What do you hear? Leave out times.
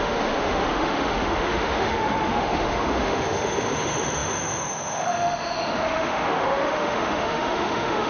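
Intermodal freight train.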